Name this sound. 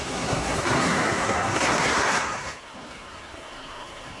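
ocean waves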